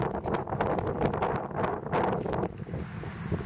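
Strong wind blowing across the microphone in loud, uneven gusts.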